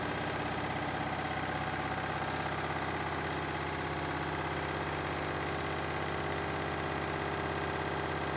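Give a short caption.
Candy Grand'O Vita washing machine in its drain and spin programme, its drum motor running at a steady spin with a constant hum and a high motor whine.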